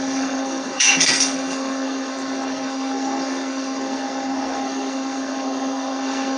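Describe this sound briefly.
Steady electrical hum.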